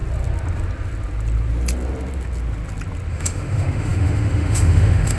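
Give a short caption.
Close-up eating sounds of rambutan: chewing the fruit flesh and tearing open the hairy rinds, with scattered small clicks.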